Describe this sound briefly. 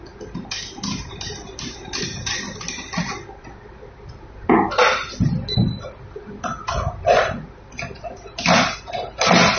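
Metal clicks, clinks and knocks of a mortise door lock body and its cylinder being screwed in and handled. A run of light quick clicks gives way to a dense stretch of taps and clinks.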